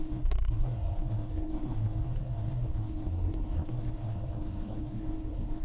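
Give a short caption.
Interior of a 1992 Orion V transit bus cruising at highway speed: its Detroit Diesel 6V92TA two-stroke V6 diesel drones steadily under road noise, with a whine that fades in and out.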